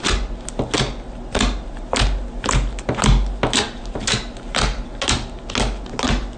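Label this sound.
slime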